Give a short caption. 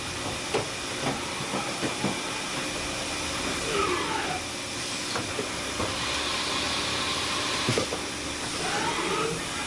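Machine-shop background noise.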